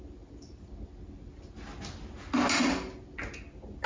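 A sudden clatter of kitchen items about two and a half seconds in, fading within half a second, followed by a smaller knock, as the oil bottle and measuring cup are handled over the mixing bowl and counter.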